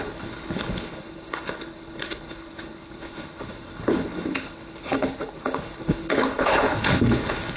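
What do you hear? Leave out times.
Light plastic clicks and knocks of a Husqvarna chainsaw's clutch cover being handled and fitted onto the saw body over the guide bar and chain.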